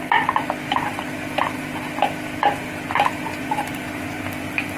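Light clinks at irregular intervals, about ten in all, as chopped onion is knocked out of a bowl held over a nonstick frying pan. A faint steady hum lies underneath.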